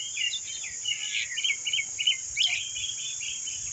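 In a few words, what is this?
birds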